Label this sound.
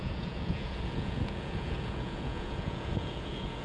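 wind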